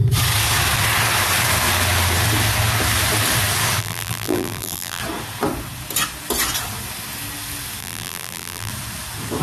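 Semolina and vegetables in a hot nonstick kadai sizzling as warm water hits them. The sizzle starts suddenly and slowly dies down. A metal spatula scrapes and taps against the pan a few times midway and once near the end as the mix is stirred.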